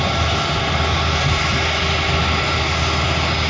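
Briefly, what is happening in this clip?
Airbus A320 jet engines running at low ground power as the airliner taxis close by: a steady roar with a high whine.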